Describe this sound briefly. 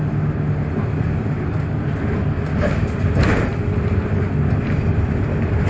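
Cabin sound of a VDL Citea 12 m city bus in service: the engine's drone and road noise run steadily. The engine note shifts a few times, and short rattles and clicks come and go.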